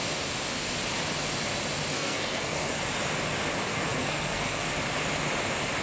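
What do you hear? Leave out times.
Steady machine din of a PET bottled-water filling line in operation: bottle conveyors and filling machinery running together as an even, hissing noise with no distinct knocks or rhythm.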